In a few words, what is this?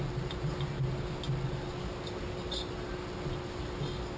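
engine cylinder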